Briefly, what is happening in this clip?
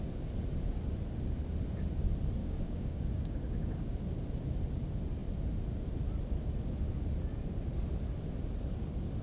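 Steady low rumble of wind buffeting the microphone of a camera set in cattails.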